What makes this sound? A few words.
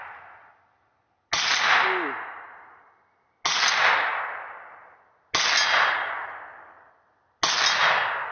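carbine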